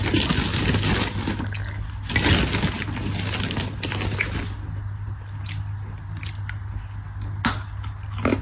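A person chewing and crunching a piece of dry edible clay. There is a loud crunch about two and a half seconds in, then quieter chewing, and a sharp bite near the end.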